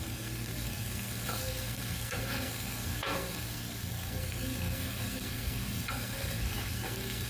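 Sea bass fillets sizzling in oil on a Blackstone flat-top griddle, a steady frying hiss. A metal spatula clicks and scrapes on the steel cooktop a few times as the fillets are turned, the sharpest clack a little over two and a half seconds in.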